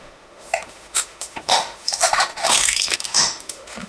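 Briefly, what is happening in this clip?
Small paperboard charger box being opened and handled.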